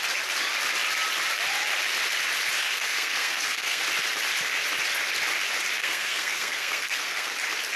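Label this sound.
audience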